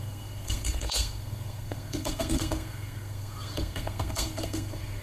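Keys of a computer keyboard being typed in a few short, irregular runs of clicks, the sharpest about half a second in.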